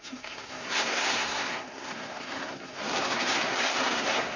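Ground spinner firework (chakri) burning on concrete, a loud continuous fizzing hiss that builds to full strength about a second in and swells again near the middle.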